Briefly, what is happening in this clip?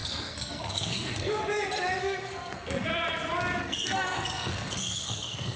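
A basketball bouncing repeatedly on a hardwood gym floor during play, with players' voices calling out on the court.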